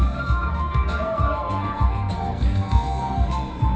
Xinyi District, Taipei City - Street performances
4 November, ~14:00